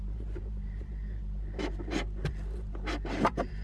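Plastic trim removal tool prying at a car's A-pillar trim panel: several short scrapes and clicks in the second half. Underneath runs a steady low engine hum from a motorcycle idling in the background.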